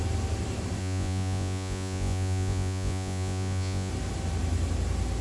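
Steady drone of CNC machine-shop equipment running: a low hum with an even hiss and a faint steady whine.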